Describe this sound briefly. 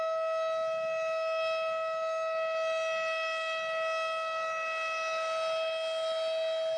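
Federal Signal Thunderbeam 12-port tornado siren sounding one loud, steady tone that holds its pitch throughout, with a rich stack of overtones.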